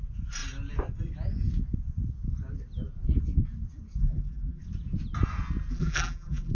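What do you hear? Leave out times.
People's voices over a steady low rumble, with scattered knocks and clicks.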